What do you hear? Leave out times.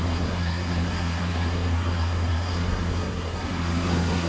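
Steady, loud low machine hum.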